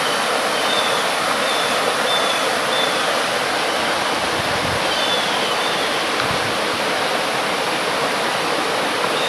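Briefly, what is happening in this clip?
Shallow, rocky mountain stream rushing steadily over stones.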